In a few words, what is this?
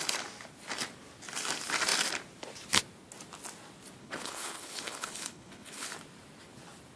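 plastic bag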